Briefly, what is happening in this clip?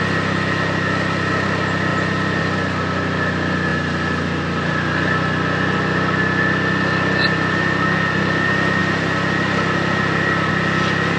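Side-by-side UTV engine running steadily while driving a dirt trail, a low hum with a steady high-pitched whine over it. One sharp knock late on.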